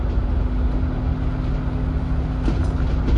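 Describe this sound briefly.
Cabin of an Alexander Dennis Enviro400 double-decker bus on its E40D chassis under way: a steady engine and road rumble with a low hum that holds for long stretches and fades in and out, and frequent clicks and rattles from the bodywork and fittings.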